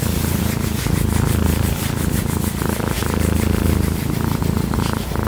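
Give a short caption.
Domestic cat purring steadily and faintly, close up while being stroked on the head and chin.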